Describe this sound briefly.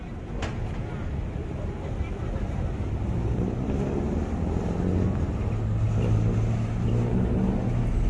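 City road traffic: vehicle engines and tyres running steadily.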